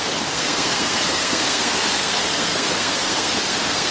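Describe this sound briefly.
Small waterfall spilling over rock ledges: a steady rush of falling water.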